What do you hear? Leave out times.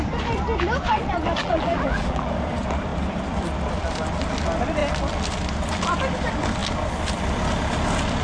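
Indistinct talk and chatter from several people outdoors.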